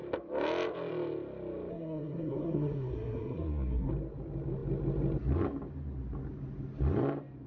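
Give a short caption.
2024 Ford Mustang GT's 5.0 V8 idling through a new Corsa cutback exhaust, blipped repeatedly in short rev bursts, often in pairs, each climbing sharply and falling back to idle. The exhaust is in quiet mode first and in sport mode later on.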